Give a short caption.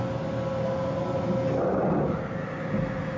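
Makino a51nx CNC horizontal machining center running: a steady spindle whine over the hiss of coolant spray inside the enclosure.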